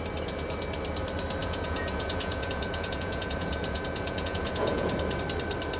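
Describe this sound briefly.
Wheeling & Lake Erie diesel locomotive running.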